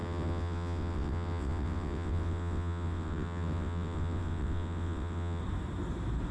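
Boat motor running at a steady low drone, with no change in speed.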